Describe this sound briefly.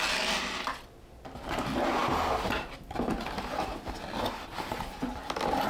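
Hands handling luxury packaging: paper and cardboard rustling and crinkling in irregular bursts, with sharp taps and clicks as items are moved and set down.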